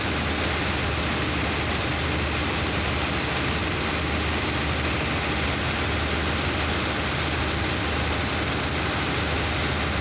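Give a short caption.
Diesel engine of a standing passenger train idling: a steady low hum that holds even throughout, with a constant hiss over it.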